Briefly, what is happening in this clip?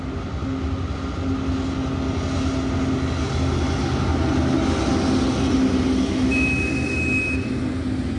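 2M62UM twin-section diesel freight locomotive approaching and passing close by.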